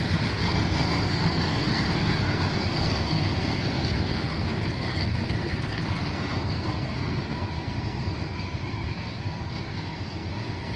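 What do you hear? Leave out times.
EWS Class 66 diesel-electric locomotive, with its two-stroke V12 engine, approaching and passing at close range, hauling a train of loaded steel coil wagons.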